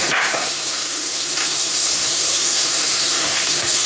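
A single knife chop on a plastic cutting board just after the start, then a steady hiss with light water sounds and faint ticks as raw potatoes are taken from a bowl of water.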